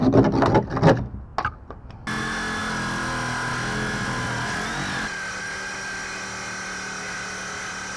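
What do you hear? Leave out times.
A fine-toothed hand saw cutting through a thick cardboard carpet tube in quick, even back-and-forth strokes.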